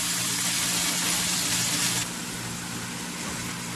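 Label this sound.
frying pan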